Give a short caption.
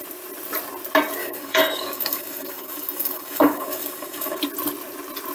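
Wooden spoon stirring chicken, spinach and mushrooms in a stainless steel pan, with four sharp knocks of the spoon against the pan over a soft, steady sizzle of the cooking food.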